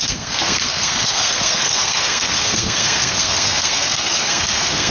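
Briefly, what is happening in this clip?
Heavy rain pouring down in a downpour, a dense, steady hiss of water on surfaces.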